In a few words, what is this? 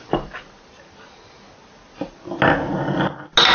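marble run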